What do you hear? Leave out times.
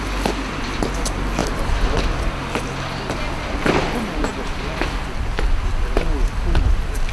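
Open-air crowd ambience with faint murmuring and a low rumble, broken by scattered sharp clicks and taps from an honour guard's boots on stone paving and rifles being handled as the guard takes position.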